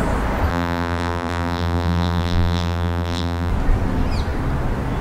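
Outdoor ambience: a steady low background rumble, with a few short, high bird chirps in the middle.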